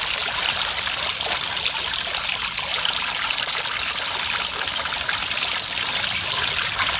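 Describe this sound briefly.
Water from a garden fountain spilling over the edge of its upper bowl into the stone basin below, a steady trickling splash.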